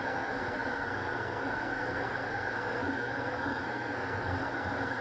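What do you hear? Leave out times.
Cockpit noise of a Beechcraft King Air in cruise descent: a steady drone from its twin PT6A turboprop engines and propellers.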